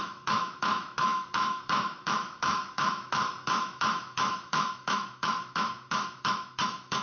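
A hammer strikes the spine of a heat-treated steel knife blade in steady, even blows, about two and a half a second, each with a short metallic ring. The blows drive the blade's edge down through a nail laid on a steel block.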